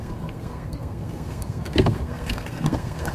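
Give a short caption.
Hooked striped bass thrashing and splashing at the surface beside a kayak, in three short spells of splashes with quieter gaps between them, over a faint steady low hum.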